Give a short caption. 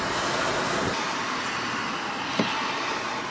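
Car driving through town, heard from inside the cabin: steady engine and road rumble.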